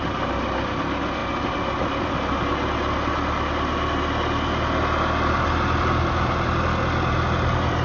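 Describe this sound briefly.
Massey Ferguson MF3070 tractor's diesel engine running steadily while it pulls a loaded boat trailer up a slipway.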